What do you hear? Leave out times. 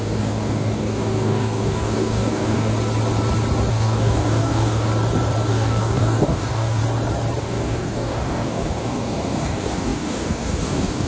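Outboard motor of a small fishing boat running at speed, a steady low drone with water rushing past the hull and wind on the microphone.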